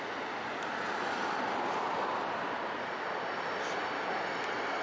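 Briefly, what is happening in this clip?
TriMet MAX light-rail trains running on street track.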